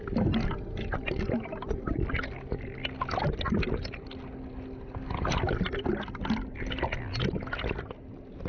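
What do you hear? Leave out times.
Water sloshing, splashing and gurgling around an action camera as it moves at and just under the sea surface, in irregular bursts. Faint steady held tones run underneath.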